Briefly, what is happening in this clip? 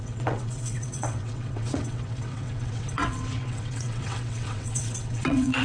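Silicone spatula stirring gravy in a nonstick pan, with a few separate knocks of the spatula against the pan.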